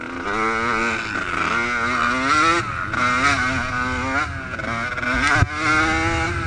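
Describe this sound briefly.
Yamaha YZ85 two-stroke motocross bike engine, heard from the rider's helmet camera, revving up and falling off over and over as it is ridden around a dirt track.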